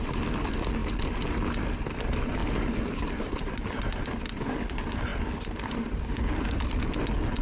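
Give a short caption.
Mountain bike ridden down a bike-park trail: tyres rolling over dirt, with the bike clattering and rattling over bumps throughout and a steady low rumble underneath.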